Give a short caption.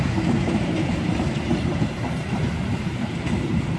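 Passenger train passing close by on the rails.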